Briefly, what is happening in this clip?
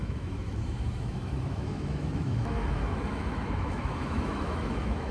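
Road traffic on a busy street.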